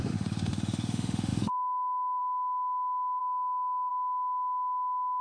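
A motorcycle engine runs for a little under two seconds, then cuts off abruptly. A steady, unbroken test tone (bars-and-tone) follows and holds to the end.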